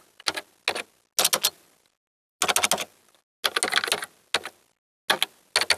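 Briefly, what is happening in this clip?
Typing on keys: quick clicks in short bursts of a few keystrokes each, with pauses between the bursts, like words being typed.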